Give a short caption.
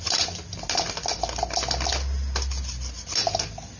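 Scattered light clicks and taps with some rustling, as small nail-stamping tools and items are handled and set down on the table mat.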